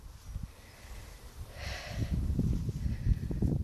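Low, uneven rumbling on a phone's microphone as it is carried and swung about while walking, growing louder in the second half, with one short breath about two seconds in.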